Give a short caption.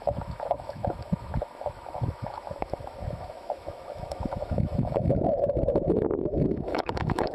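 Muffled underwater noise picked up by a camera submerged in the sea: water rumbling and crackling against the camera with a steady hum.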